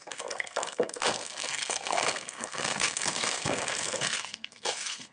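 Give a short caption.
Trading-card pack wrappers being torn open and crumpled by hand: irregular crinkling broken by sharp rips, with a few quieter pauses between packs.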